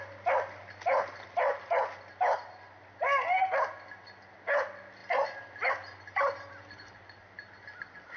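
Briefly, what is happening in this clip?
Rabbit hounds barking and yipping on the trail of a swamp rabbit.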